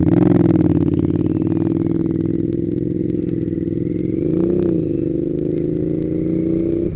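Triumph America motorcycle's parallel-twin engine pulling away under throttle, heard from the rider's helmet. Its note holds fairly steady with a brief rise and fall about two-thirds of the way through, and it eases off near the end.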